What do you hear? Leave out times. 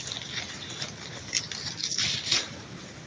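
Dry leaves and twigs rustling and crackling close by, in many short irregular clicks over a steady hiss.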